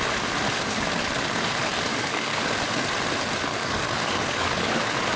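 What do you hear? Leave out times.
Pool water feature pouring a steady sheet of water into the pool, a constant splashing rush.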